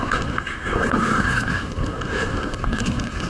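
Footsteps on dry forest-floor litter: scattered small crackles and clicks, one sharper click a little before the middle.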